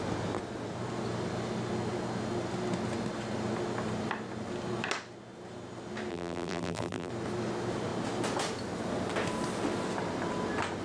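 Bakery workroom ambience: a steady machine hum with scattered light knocks and clicks as dough is handled on metal baking trays. The sound breaks off abruptly twice.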